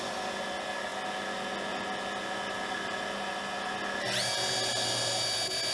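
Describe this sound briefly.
Metal lathe turning a metal ring, with a steady machine whine throughout.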